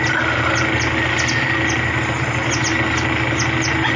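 Outdoor background of chirping insects and birds: a steady faint hum under short, high chirps that repeat irregularly, two or three a second.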